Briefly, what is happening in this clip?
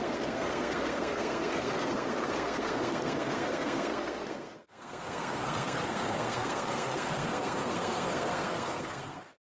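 Steady rush of a rocky mountain stream flowing over stones.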